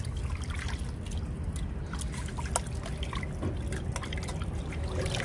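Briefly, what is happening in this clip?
Water trickling and pouring, with many small clicks and knocks over a steady low hum.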